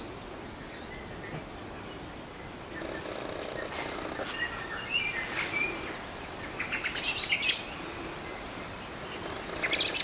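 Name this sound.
insects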